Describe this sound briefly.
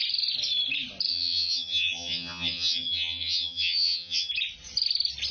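A pair of caged prenjak (prinias) calling back and forth in a dense run of sharp, high chirping phrases that follow one another with hardly a pause.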